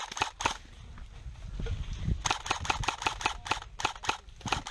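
Airsoft rifle firing in rapid strings of sharp clicking shots, about seven a second. The firing breaks off less than a second in and starts again about halfway through.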